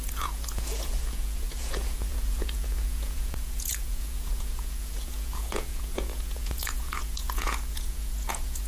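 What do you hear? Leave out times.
Close-miked biting and chewing of dry edible clay pieces coated in a creamy clay paste, with scattered sharp crunches, over a steady low hum.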